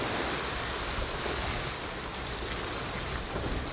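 Single outboard motor of a rigid inflatable boat running under way, mixed with the rushing wash of its hull and breaking waves, with wind buffeting the microphone. The sound is a steady, even rush with a low rumble underneath and no distinct events.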